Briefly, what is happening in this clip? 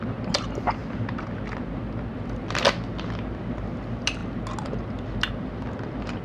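Small plastic snack wrapper crinkling and crackling in the hands, with chewing of a sweet snack.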